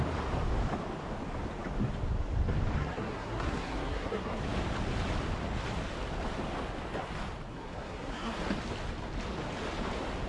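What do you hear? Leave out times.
Wind buffeting the microphone and water rushing along the hull of a small sailing dinghy under way in a fresh breeze, in irregular surges.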